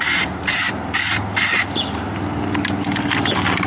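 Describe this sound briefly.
Aerosol can of Plasti Dip rubber coating sprayed through a trigger can handle.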